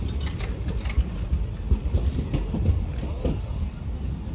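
Utkrisht passenger coaches of an Indian Railways express train rolling past, with a steady low rumble and sharp wheel clicks over the rail joints, bunched in the first second or so.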